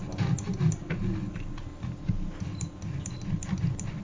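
Irregular light clicks from a computer mouse and keyboard, over a low steady background hum.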